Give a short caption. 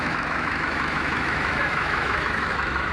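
Diesel tractor engine idling steadily, close by.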